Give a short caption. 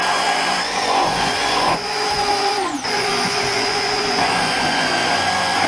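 Scattered clicks and knocks of wood and a bar clamp being handled.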